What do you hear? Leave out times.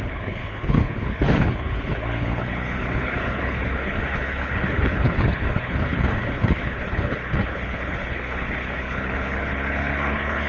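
Motorcycle engine running under way, its note rising and falling as the throttle is rolled on and off, with wind and road noise and occasional bumps on the bike-mounted microphone.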